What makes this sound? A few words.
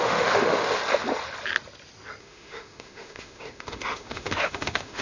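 dog splash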